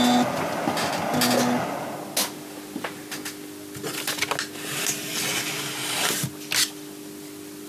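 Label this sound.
printer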